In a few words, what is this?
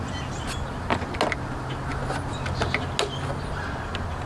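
plastic trim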